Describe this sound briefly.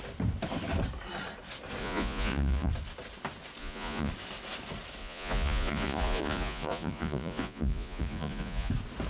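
Irregular knocks, thumps and rustling as a person clambers out of a boat's built-in icebox, body and clothing bumping against the icebox walls and counter rim.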